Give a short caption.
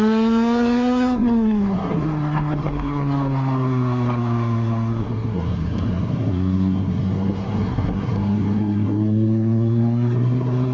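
Ford AU Falcon 4.0-litre inline-six running through Pacemaker extractors, a high-flow cat and a 2.5-inch catback with a centre muffler. The engine note holds fairly steady.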